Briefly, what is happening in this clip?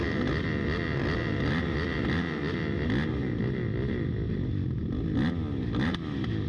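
Off-road racing dirt bike engine ridden hard on a trail, its revs rising and falling quickly and over and over as the throttle is worked.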